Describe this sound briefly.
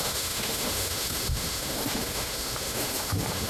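Pork belly sizzling in a hot pan.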